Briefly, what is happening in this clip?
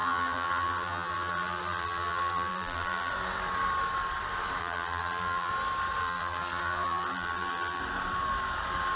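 Copter X 250 electric model helicopter flying: a steady high whine from its motor and rotor, the pitch wavering slightly as the throttle changes.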